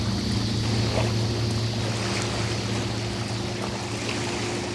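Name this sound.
boat engine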